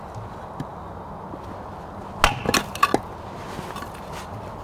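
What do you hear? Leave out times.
A blade chopping against wood: about a dozen sharp, irregular knocks in small groups of one to three strokes, with pauses between.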